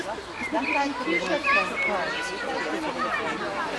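Indistinct chatter of several people's voices.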